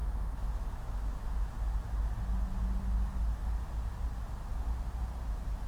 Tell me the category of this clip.
Soundscapes > Nature